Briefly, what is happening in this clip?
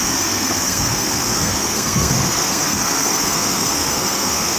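Outdoor summer ambience dominated by a steady high-pitched drone of cicadas. Wind rumbles on the microphone beneath it, and faint voices of people about.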